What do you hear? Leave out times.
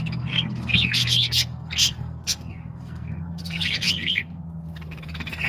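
A flock of budgerigars chirping and chattering, many short high calls overlapping throughout.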